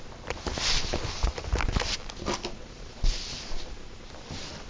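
Rubbing and rustling with scattered clicks, the loudest a sharp click about two seconds in, typical of a handheld camera being handled.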